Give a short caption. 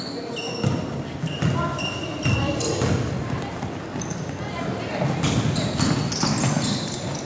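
Basketball bouncing and sneakers squeaking on a hardwood gym floor during a full-court game: many short, high squeaks scattered throughout, with a few dull ball thumps and voices echoing in the hall.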